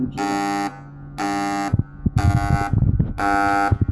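Alarm buzzer on a carton die-cutting machine, sounding repeated half-second beeps about once a second. A few irregular knocks sound under the beeps in the middle.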